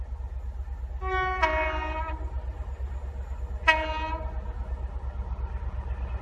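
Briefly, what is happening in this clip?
Approaching train's two-tone horn: a longer blast that steps from the higher note down to the lower.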